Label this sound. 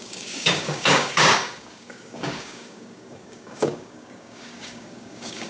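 baking pans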